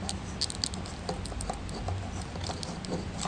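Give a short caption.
Plastic parts of a Takara Tomy Masterpiece MP-20 Wheeljack transforming figure being handled and pressed apart: faint, scattered small clicks and ticks of plastic.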